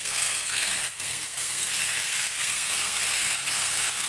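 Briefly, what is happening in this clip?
Flour-dusted fish fillets sizzling loudly as they fry in oil in a nonstick frying pan, with a few sharp clicks as a utensil turns them and a steady low hum underneath.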